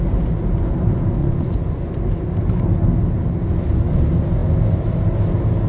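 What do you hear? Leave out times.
Road and engine noise heard inside a moving Maruti Suzuki Baleno's cabin.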